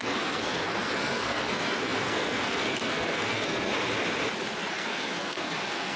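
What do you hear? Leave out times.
Mountain stream water running steadily over rocks.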